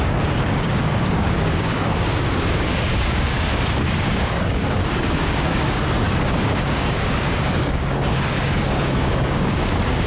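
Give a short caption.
Kawasaki motorcycle riding at steady speed: the engine runs steadily under heavy wind rush on the microphone, and its note shifts a little now and then.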